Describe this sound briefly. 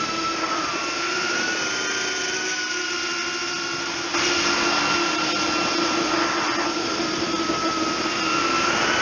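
Small 135 mm FPV quadcopter's motors and propellers whining in flight, heard up close from the onboard camera.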